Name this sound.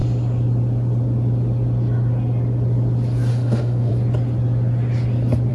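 leather handling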